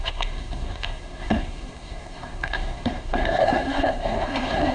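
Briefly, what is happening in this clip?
Plastic Play-Doh Diggin' Rigs cutter toy being handled: light clicks and taps.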